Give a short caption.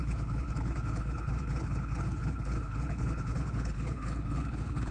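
Twin-turbo 5.0 Coyote V8 of a 2018 Mustang GT idling steadily on a ghost cam tune: a raised idle with a deliberate choppy lope programmed into the engine computer, not a real camshaft.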